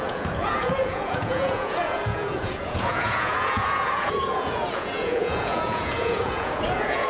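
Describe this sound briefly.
Basketball dribbled on a hardwood gym floor in repeated thuds, over the talk and shouts of a crowd of spectators.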